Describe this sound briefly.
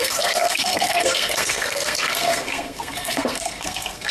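Liquid brewer's yeast pouring from a pouch into a plastic fermenting bucket.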